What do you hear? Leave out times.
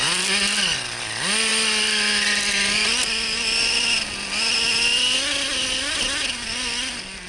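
Acme Conquistador RC monster truck's two-stroke nitro engine, heard close up from an onboard camera, revving up and down repeatedly as it drives.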